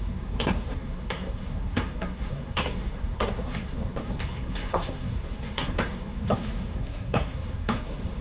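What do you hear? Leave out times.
A wooden spatula knocking and scraping against a frying pan while stirring cashew nuts in ghee.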